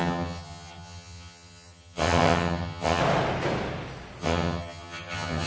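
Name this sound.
machine gun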